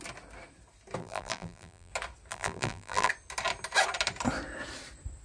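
Scattered light clicks and knocks of hands working at a rack server's chassis while the power cord is plugged in, with a brief rustle about four and a half seconds in. The server's fans have not started.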